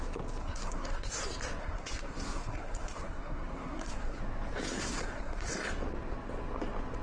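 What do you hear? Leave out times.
Close-miked eating sounds of a soft dumpling pouch being bitten and chewed: moist mouth clicks and smacks throughout.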